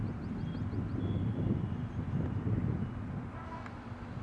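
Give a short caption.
Steady low outdoor rumble that swells and fades.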